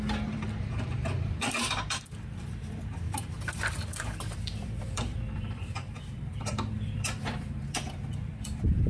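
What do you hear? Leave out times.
Screws and small hand tools clicking and clinking as hands work on a push mower's metal drive-control bracket.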